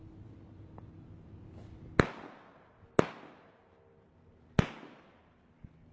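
Three sharp firecracker bangs, the second about a second after the first and the third about a second and a half later, each trailing off in a fading echo.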